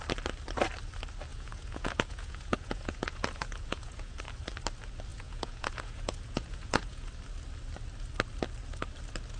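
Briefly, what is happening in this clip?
Raindrops tapping on an umbrella overhead.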